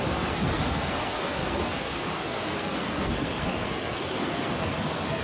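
Steady loud rush of the Krimml Waterfalls close up: a huge volume of water crashing onto rocks, with spray filling the air.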